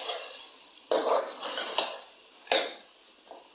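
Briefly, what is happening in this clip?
A utensil stirring chicken pieces in a pan.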